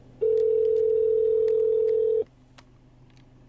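Telephone ringback tone over the car's hands-free phone system: one steady ring, starting about half a second in and lasting two seconds. It signals that the dialled number is ringing while the call connects.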